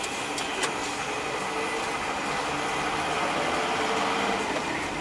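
Steady car engine and road noise heard from inside a moving or idling car, with a few light clicks in the first second.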